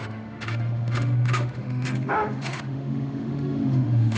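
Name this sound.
dog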